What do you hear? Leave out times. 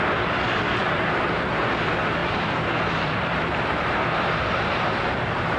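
Residential neighbourhood ambience: a steady wash of distant traffic with a low rumble.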